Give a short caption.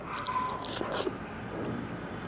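A person eating close to the microphone: biting and chewing mouthfuls of rice and vegetable curry, with many short wet clicks and smacks of the mouth over a faint steady hum.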